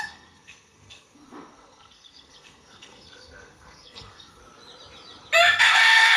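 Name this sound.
rooster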